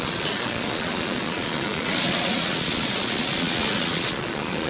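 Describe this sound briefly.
Steady roar of a glassworks' gas-fired furnaces and glory holes.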